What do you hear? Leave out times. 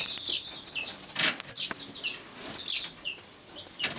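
Aviary finches calling.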